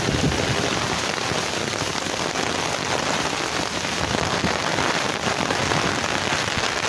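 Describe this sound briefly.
Cyclone rain pouring steadily and splashing on surfaces, a dense continuous hiss with low rumbles that come and go.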